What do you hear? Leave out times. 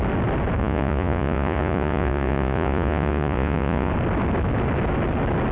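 Snowmobile engine running steadily at cruising speed, under loud, steady wind rush on the microphone.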